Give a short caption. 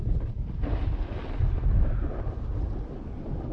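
Wind buffeting the camera microphone while snowboarding downhill, with the board's edges hissing and scraping over groomed snow.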